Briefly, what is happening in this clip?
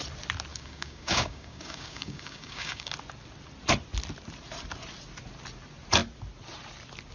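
Hands kneading, folding and pressing thick, soft slime, giving irregular sticky crackles and sharp pops.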